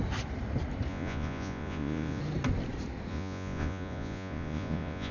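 Steady low rumble of wind, water and boat noise on an open fishing boat, with one sharp click about two and a half seconds in.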